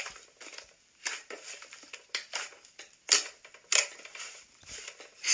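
Hands squeezing and kneading soft slime, making irregular small wet pops and clicks, with a louder squish near the end.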